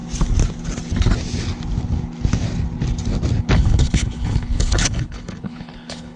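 A sheet of paper rustling and crackling as a folded letter is handled and opened out, with dull bumps from hands close to the microphone; it settles down after about five seconds.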